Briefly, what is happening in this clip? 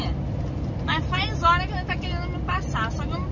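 Scania 113 truck's six-cylinder diesel engine running at a steady cruise, heard from inside the cab as a constant low drone.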